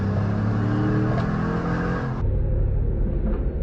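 Pickup truck engine under hard acceleration, its pitch climbing steadily. About two and a half seconds in, the sound cuts abruptly to a duller, steady low engine rumble.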